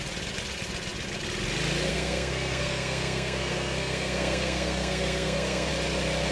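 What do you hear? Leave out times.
Small engine of a two-stage walk-behind snowblower being restarted after stalling.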